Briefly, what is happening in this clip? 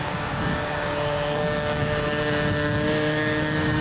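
RC model autogyro's motor and propeller droning overhead.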